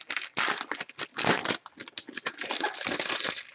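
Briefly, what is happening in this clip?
Trading-card pack wrappers being torn open and crinkled while cards are handled and stacked: a long run of irregular crisp rustles and sharp snaps.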